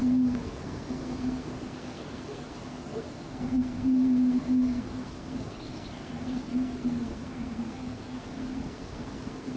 Lithuania, Klykiai, wind in the bottle
on a hill, wind singing in the empty bottle
10 June 2011, ~15:00